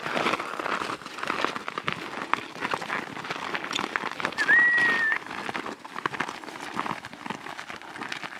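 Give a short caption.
Several trekkers' boots crunching in snow, an irregular run of crisp steps.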